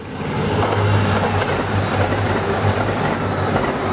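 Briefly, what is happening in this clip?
Limited express diesel railcar train passing close by.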